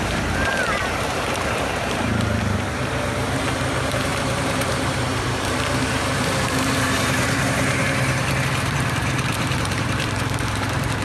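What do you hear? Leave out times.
Small ride-on vehicles running on an asphalt driveway.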